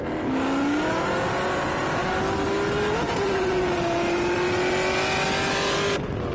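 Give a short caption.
Mustang V8s at full throttle side by side: a Terminator Cobra's supercharged 4.6 and a 5.0 Coyote race from a roll.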